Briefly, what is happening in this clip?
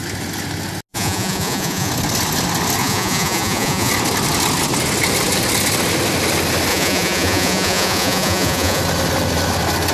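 Kubota DC-105X rice combine harvester's diesel engine running steadily at working speed while the machine cuts rice, a constant low hum with its threshing machinery.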